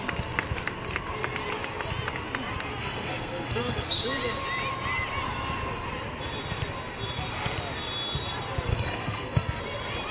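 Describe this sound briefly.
Busy indoor volleyball hall with many courts: overlapping voices of players and spectators, sneaker squeaks and scattered ball smacks throughout.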